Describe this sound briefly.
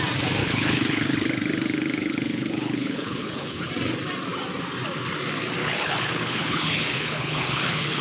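Steady roadside ambience: a motor vehicle engine running, with people's voices in the background.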